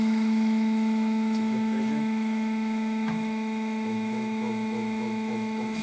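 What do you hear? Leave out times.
Hydraulic power unit's electric motor and pump running with a steady hum, while valves on the training bench are worked.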